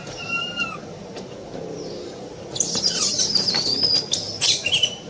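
Infant long-tailed macaque crying: two short rising-and-falling cries, then about two seconds of louder, high, shrill screaming.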